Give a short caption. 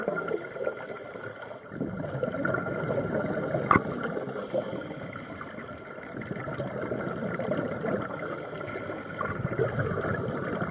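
Scuba divers breathing through their regulators underwater.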